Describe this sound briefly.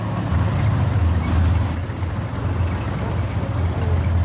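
Heavy diesel engine of a T-55-based BLG-60 tank bridge-layer running as the tracked vehicle moves.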